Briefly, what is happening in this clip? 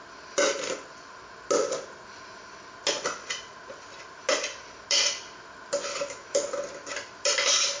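Spoon scraping and knocking against a stainless-steel mixing bowl as sticky dough is scooped out into a pot: a string of about ten irregular short scrapes and clinks.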